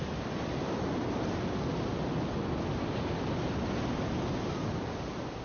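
Heavy ocean surf breaking and washing over rocks: a continuous rush of churning water that swells slightly about half a second in and eases off near the end.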